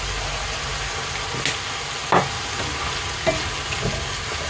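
Mixed vegetables and mushrooms sizzling in oil in a frying pan, a steady hiss, while a wooden spatula stirs them. The spatula knocks sharply against the pan twice about one and a half seconds in, then taps more lightly a couple of times.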